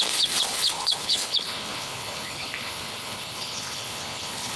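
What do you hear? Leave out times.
Hands pulling weeds from dry, stony soil.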